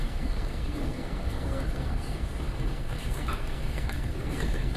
HSR Taoyuan Station, Taiwan - At the station platform
At the station platform, Binaural recordings, Sony PCM D100+ Soundman OKM II